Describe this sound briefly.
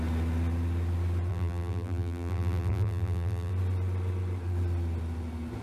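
Dodge Viper race car's V10 engine running at low revs on light throttle, heard from inside the cockpit: a steady low drone that eases off briefly a couple of times.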